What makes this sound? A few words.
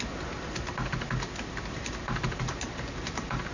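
computer keyboard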